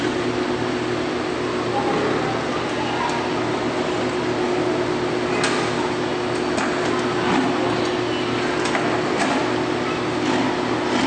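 Honey-extracting machinery running with a steady hum, as honeycomb frames feed through a hot-knife uncapping machine that cuts the wax cappings off. A few sharp clicks sound over the hum in the second half.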